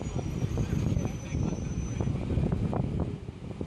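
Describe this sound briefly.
Outdoor street noise: a steady low rumble with indistinct voices underneath.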